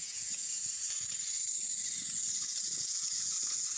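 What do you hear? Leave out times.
Battery-powered toy train engines running on plastic track.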